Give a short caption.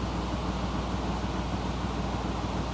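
Narrowboat's inboard diesel engine running steadily at cruising speed, a constant low hum.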